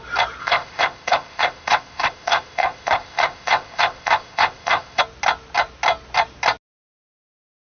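Ticking clock, fast and even at about three ticks a second, cutting off abruptly about six and a half seconds in, followed by dead silence. The ticking marks time passing while the glue dries.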